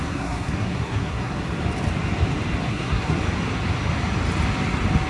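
Low, steady rumble of a distant KiHa 20 series diesel railcar, KiHa 205, its DMH17 diesel engine running as it approaches the station. A brief low thump comes near the end.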